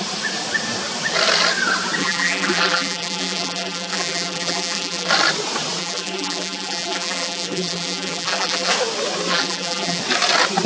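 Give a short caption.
Outdoor woodland ambience.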